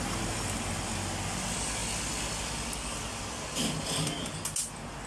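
Hands handling parts of an opened PS4 Slim over a steady low background rumble, with one sharp click about four and a half seconds in.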